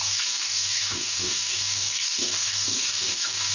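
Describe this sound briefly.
Kitchen tap running steadily into a sink full of water while a potato is scrubbed with a stiff-bristled brush under the stream.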